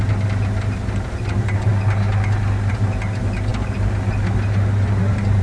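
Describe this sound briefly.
A steady low mechanical hum, like a motor or vehicle running, with scattered faint ticks.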